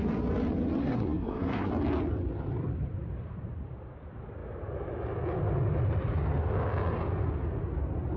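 Fighter jet noise from a display pass overhead. It fades over the first four seconds with a falling pitch, then builds again and is loudest near the end.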